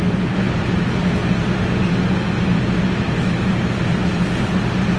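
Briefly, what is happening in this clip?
Water hissing and steaming on a hot flat-top griddle as it is washed, over the steady hum of a kitchen exhaust hood fan.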